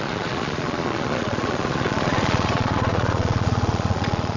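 A motor vehicle passing by, its engine growing louder to a peak about three seconds in and then fading.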